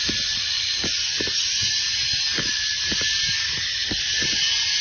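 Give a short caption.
Steady high-pitched hiss of tropical forest ambience, with scattered soft clicks throughout.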